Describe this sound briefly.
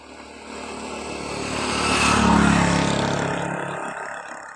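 A motor vehicle passing by.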